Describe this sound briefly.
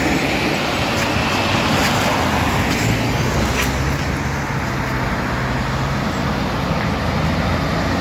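Heavy trucks driving past at close range, their diesel engines running under load with tyre and road noise and a steady hum of traffic.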